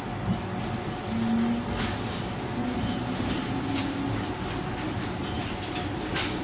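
Inside a BN T2000 tram in motion: steady rumble of wheels on the rails, with a traction-motor whine that climbs slowly in pitch from about a second in as the tram gathers speed.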